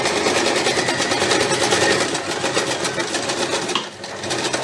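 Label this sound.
sewing machine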